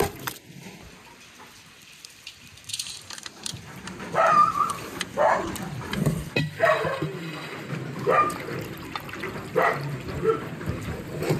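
Aluminium foil crackling as it is peeled off a cooking bucket, then a run of short animal calls about a second apart, with liquid sloshing as broth and cooked chicken are tipped out of the bucket near the end.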